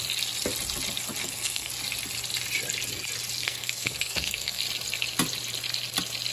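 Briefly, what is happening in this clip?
Breaded pork cutlets shallow-frying in hot canola oil.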